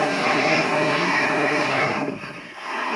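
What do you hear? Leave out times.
A CRJ-700 regional jet's twin rear-mounted GE CF34-8C turbofans running at takeoff power as it rolls down the runway and lifts off.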